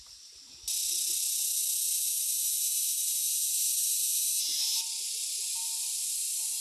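Steady high-pitched drone of an insect chorus, starting abruptly about half a second in and dropping a little in level about four and a half seconds in.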